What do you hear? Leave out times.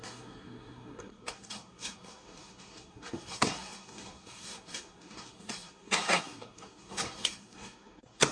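Kitchen clatter of a gas range's oven door and metal baking pans being handled.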